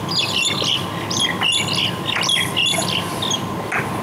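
Small birds chirping in quick, high-pitched bursts, in three clusters. A few faint taps of chalk on the blackboard come in between.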